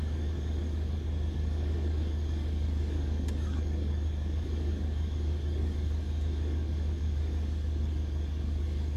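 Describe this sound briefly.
A car in motion, a steady low drone with no change in pace.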